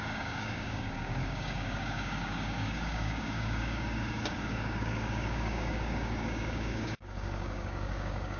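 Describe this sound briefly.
Diesel engines of a JCB 3DX backhoe loader and a Massey Ferguson 241 tractor running steadily near idle while the loader works.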